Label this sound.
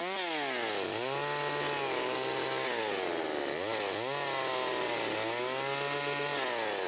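chainsaw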